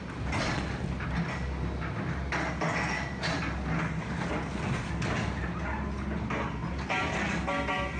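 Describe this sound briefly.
Doosan hydraulic excavator's diesel engine running steadily while its bucket crushes and drags a fabric-covered metal awning frame, with repeated crunching, scraping and clattering.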